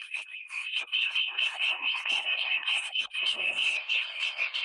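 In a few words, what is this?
bird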